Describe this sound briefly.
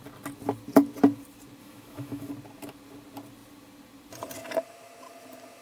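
Small precision screwdriver and fingers working on a Hasselblad 2000FC camera body: light clicks and taps of metal on metal.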